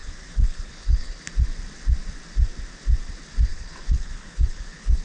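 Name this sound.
fishing reel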